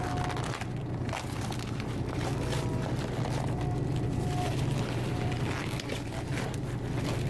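Clear plastic cling wrap being pulled and peeled off a plastic lunch-box tray, crinkling and crackling continuously with many small snaps. A low steady hum runs underneath.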